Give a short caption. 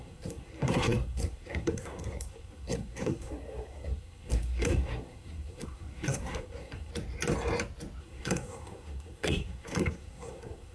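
1940s Peter Pan Model 1 sewing machine stitching slowly through fabric, giving faint, irregular clicks as the needle mechanism cycles.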